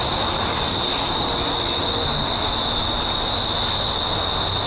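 A steady, high-pitched insect chorus, unbroken throughout, over faint outdoor background hiss.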